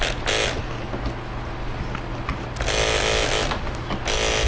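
Electric dog-grooming clipper buzzing in two brief spells, then running steadily from a little after four seconds in. Its blade is running slow, dry and needing lubrication.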